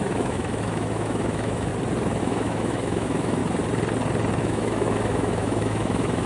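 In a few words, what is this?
helicopter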